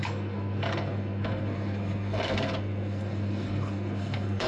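Short hissing sprays from a hand-pump olive oil mister, a few separate bursts spread out over several seconds, with handling of potatoes on a metal baking tray between them. A steady low hum runs underneath.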